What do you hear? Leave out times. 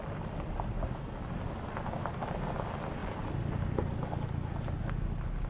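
Tow vehicle's engine running at low speed with a steady low hum, under a dense crackling noise with scattered clicks as it rolls slowly.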